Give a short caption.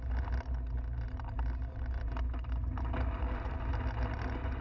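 Steel roller coaster train running along its track at speed: a loud, steady rumble of wheels on rail, with wind on the on-ride camera's microphone.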